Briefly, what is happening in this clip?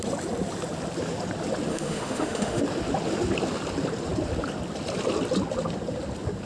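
Sea water lapping and splashing against a concrete breakwater, with wind on the microphone. A few faint clicks come through the steady wash.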